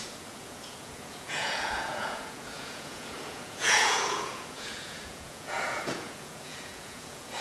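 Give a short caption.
A weightlifter breathing hard during a set.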